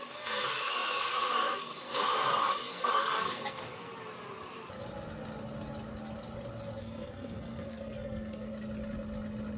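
Chop saw with a metal-cutting blade cutting through aluminum tubing in several loud bursts with short pauses between them, stopping about three and a half seconds in. A quieter, steady low hum follows.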